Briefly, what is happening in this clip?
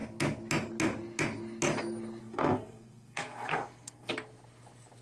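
Small hammer tapping a roll pin punch to drive the roll pin that holds a tactical latch on an AR-15 charging handle.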